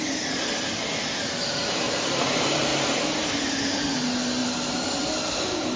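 Electric air blower running steadily to keep an inflatable PVC water slide inflated: a constant whooshing whirr with a faint hum whose pitch drifts slightly.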